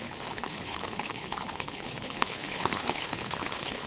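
Steady hiss of a gas canister camping stove burning under a small pot, with scattered light ticks over it.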